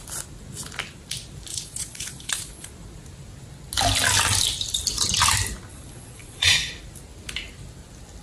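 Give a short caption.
Slime squeezed from a plastic piping bag and worked in a glass bowl: scattered short wet squishes and plastic crinkles.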